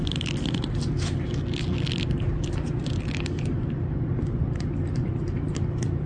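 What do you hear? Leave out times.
Cat licking a lickable cat treat from a squeezed tube.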